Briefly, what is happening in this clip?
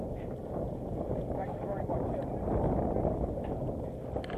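Steady low rumble of wind buffeting the microphone on an open boat, with water noise underneath and faint voices now and then.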